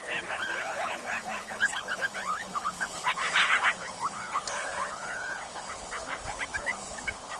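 A group of coyotes yipping and howling together, a chorus of many overlapping short yelps and wavering calls that rise and fall in pitch. It is busiest about halfway through, then thins out and fades toward the end.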